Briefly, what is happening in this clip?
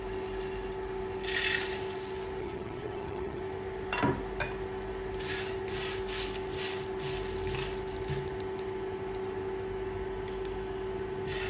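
Whole spices being dry-roasted in a nonstick frying pan and stirred with a silicone spatula: soft scraping and many small clicks of seeds and chillies against the pan.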